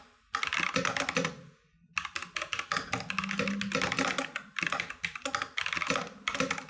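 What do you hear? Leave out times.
Rapid typing on a computer keyboard: quick bursts of keystrokes broken by a few short pauses.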